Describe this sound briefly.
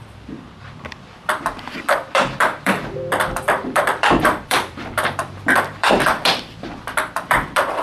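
Table tennis ball clicking off rubber paddles and bouncing on the table in quick, regular runs as forehand topspin strokes are played back and forth, with short breaks between rallies.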